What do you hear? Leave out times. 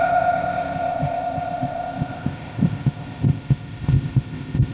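Film soundtrack heartbeat.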